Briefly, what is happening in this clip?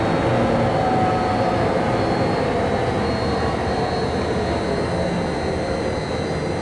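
Acer Dynamic series oil country lathe running with its spindle under power, a steady mechanical run with a thin high whine from the headstock.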